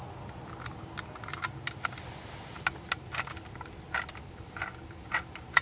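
Small, irregular metallic clicks and ticks of a screwdriver turning a screw into the housing of a KABA 3000-series push-button lock as it is reassembled, over a steady low hum.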